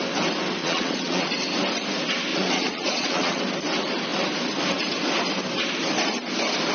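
CNC automatic steel wire bending machine running: a steady, loud mechanical clatter with many small clicks throughout.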